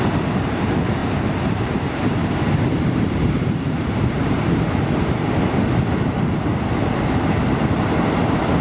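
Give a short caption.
Ocean surf breaking and washing over a rock shelf: a continuous, steady roar of moving water, heaviest in the low end, with no single standout crash.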